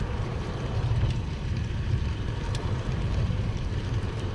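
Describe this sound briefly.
Steady low rumble of wind and riding noise on the microphone of a camera carried on a moving bicycle.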